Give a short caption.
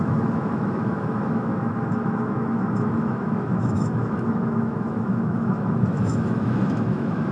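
Steady road and engine noise inside a moving car's cabin: tyres on the road and the engine running, with a faint steady hum.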